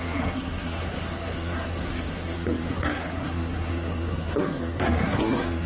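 A steady low hum, with a few light knocks about halfway through and near the end, and faint voices in the background.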